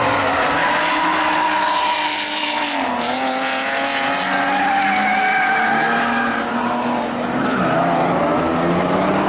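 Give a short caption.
Drift cars, BMW six-cylinders among them, with their engines revving hard and dropping back over and over and their tyres squealing as they slide sideways through the corners.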